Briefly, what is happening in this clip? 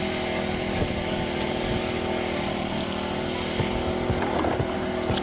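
An engine running steadily at a constant speed, with scattered knocks and rattles over it.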